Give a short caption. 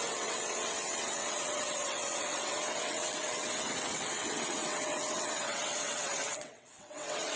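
Kortex KTX-R5D pressure washer running steadily, its 1.8 kW electric motor and pump humming under the hiss of the high-pressure spray striking a car's body panels.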